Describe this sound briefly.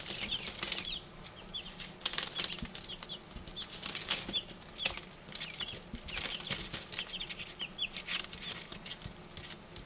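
Four-day-old silkie chicks peeping, many short high chirps overlapping. A few times the chirping thickens with bursts of scratching and rustling on the newspaper bedding.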